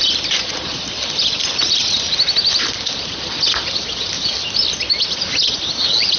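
Small birds chirping and calling, many short high notes overlapping, with a quick trill of repeated notes about two seconds in, over a faint outdoor hiss.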